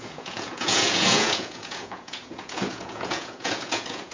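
Tissue and wrapping paper crinkling and rustling as it is pulled out of a gift bag by hand. It is loudest for about half a second about a second in, then fainter crackles follow.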